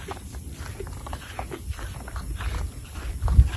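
Soft, scattered footsteps through dry grass, with a low rumble on the microphone underneath.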